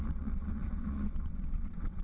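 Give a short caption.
Steady wind rush on a bike-mounted GoPro's microphone as a mountain bike descends a paved road at speed, mixed with tyre noise on the asphalt.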